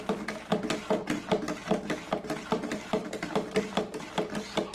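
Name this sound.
spoon stirring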